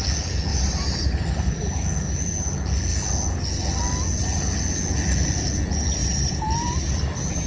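Insects buzzing in a high drone that comes in pulses of about a second, over a steady low rumble. A few short, faint rising squeaks sound now and then.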